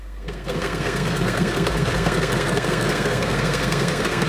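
Vintage black sewing machine running at speed, stitching fabric with a fast, even mechanical rattle. It starts about half a second in and stops near the end.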